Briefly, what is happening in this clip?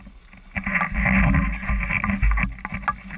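Skis hissing and scraping over packed snow, rising in several surges during turns, with scattered clicks and rustles of clothing rubbing on the camera.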